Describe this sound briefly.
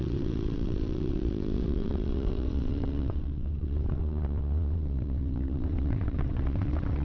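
Hawk 250 dual-sport motorcycle's single-cylinder four-stroke engine running under acceleration, heard from the rider's seat.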